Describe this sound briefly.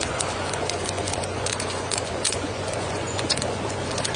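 Charcoal and wood fire crackling under a grill, with irregular sharp pops and ticks over a steady background hiss.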